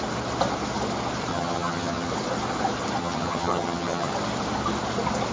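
Steady background hiss with a faint low hum and a few soft ticks.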